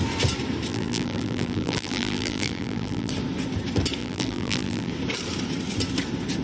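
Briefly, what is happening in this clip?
Badminton rally: sharp racket strikes on the shuttlecock, irregularly spaced, over the steady loud hubbub of the arena.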